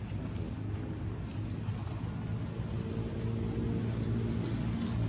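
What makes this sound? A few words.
engine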